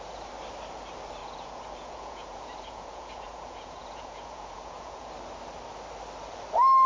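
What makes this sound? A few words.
eagle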